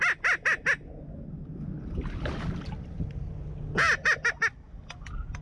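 Blue-winged teal calling: a quick run of four or five short, nasal quacks at the start and another about four seconds in, followed by a few thin, high peeps.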